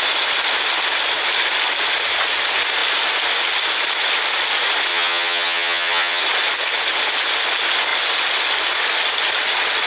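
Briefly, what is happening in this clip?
Steady, even hiss of falling rain.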